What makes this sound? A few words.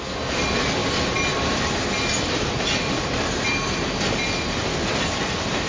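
freight train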